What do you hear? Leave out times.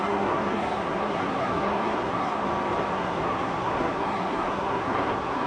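Steady running sound inside a JR 205 series 600 electric train: an even noise with several constant humming tones that hold their pitch throughout.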